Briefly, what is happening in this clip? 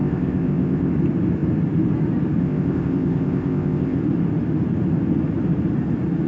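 Cabin noise of a Boeing 757 landing, heard at a window seat over the wing.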